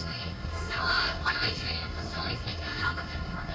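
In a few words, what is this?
voice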